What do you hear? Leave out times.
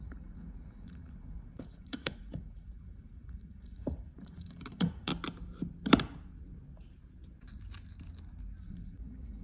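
Small metal reel parts and a screwdriver clicking and scraping as a baitcasting reel's handle is unscrewed and taken off. The clicks are scattered and light.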